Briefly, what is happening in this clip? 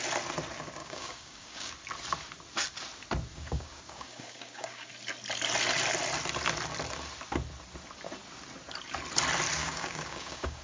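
A large yellow foam sponge being squeezed and released in soapy water, over and over.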